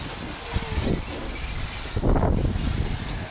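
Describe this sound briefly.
Radio-controlled 4x4 short course racing trucks running on a dirt track, their motors and tyres giving a continuous noise that rises and falls as the trucks pass.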